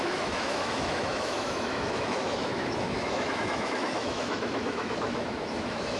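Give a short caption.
CSX intermodal freight train of double-stacked containers and trailers rolling past close by: a steady, loud rush of steel wheels on rail with the clatter of wheels over rail joints.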